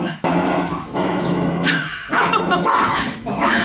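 Small dogs scuffling, with a steady low growl for the first couple of seconds, then a few short, sharp barks and yips.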